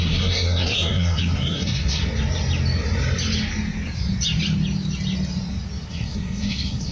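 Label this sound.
birds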